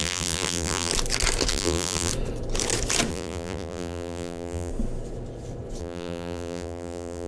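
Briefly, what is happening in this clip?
Foil wrapper of a Bowman baseball card pack crinkling and tearing as it is ripped open.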